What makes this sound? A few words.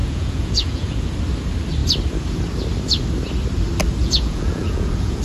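bird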